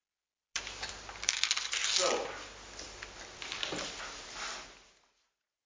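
Handling sounds at a lectern: clicks and light rattling as papers and a laptop are handled. They start suddenly about half a second in after dead silence and fade out near the end.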